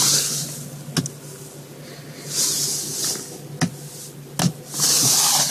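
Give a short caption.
Fabric rustling and handling noise inside a car's cabin: scattered sharp clicks and knocks and a few longer swishes, over a faint steady low hum.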